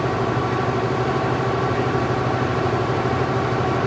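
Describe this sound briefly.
Newspaper printing press running slowly, heard as steady machine room noise with several held tones over a dense mechanical rumble.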